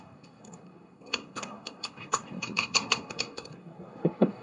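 Metal spoon scraping and clinking against a glass bowl as fried onions and spices are pushed out: a quick run of clicks and scrapes, then two dull knocks near the end.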